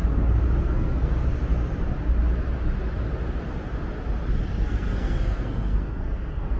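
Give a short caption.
Street traffic noise from passing cars.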